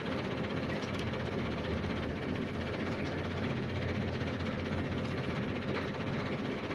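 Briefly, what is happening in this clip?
An engine running steadily at an even speed, with no revving and no breaks.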